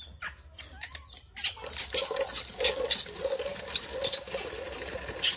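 Tap water pouring and splashing into a stainless steel basin, starting about one and a half seconds in after a few scattered clicks.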